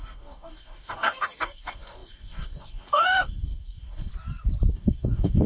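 Chickens clucking, with one loud squawk about three seconds in, followed by a run of dull low thumps.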